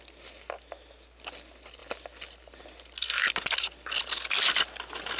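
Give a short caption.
Dry twigs, branches and leaves crackling and scraping as a person pushes through dense brush.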